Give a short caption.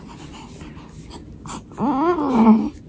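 A four-month-old baby girl babbling.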